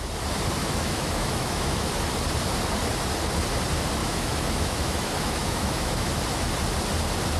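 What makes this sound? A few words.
noise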